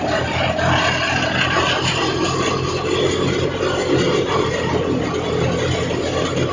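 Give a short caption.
Tractor-driven wheat thresher running steadily under load as sheaves are fed through it. It makes a loud, even mechanical din with a low engine drone beneath.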